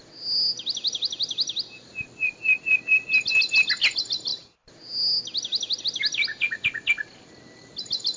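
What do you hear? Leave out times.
Small songbird singing in quick trilled chirps.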